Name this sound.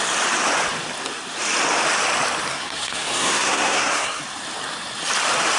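waves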